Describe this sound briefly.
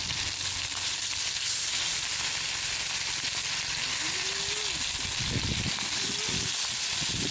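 Koi fish (climbing perch) coated in turmeric and chilli sizzling steadily as they fry in hot mustard oil in an iron kadai.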